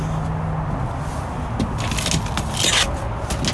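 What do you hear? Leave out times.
Fiberglass hatch lids and doors on a boat being handled.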